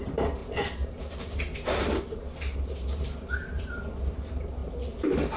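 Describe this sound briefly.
A few scattered knocks and clatters of cookware and utensils being handled at the stove, over a low steady hum.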